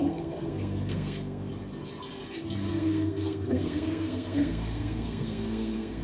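Hitachi SF-120HJ top-loading washing machine starting its spin-dry cycle with water and clothes loaded: water running out through the drain hose over a steady low machine hum. A deeper rumble joins about two-thirds of the way through.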